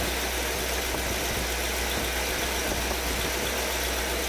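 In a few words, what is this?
car engine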